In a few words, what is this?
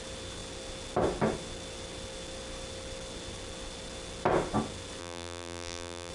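glass on table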